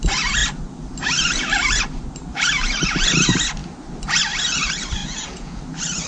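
Daiwa BG 3500 spinning reel being cranked in repeated short bursts of about a second each, roughly every one and a half seconds, as line is wound in between rod lifts.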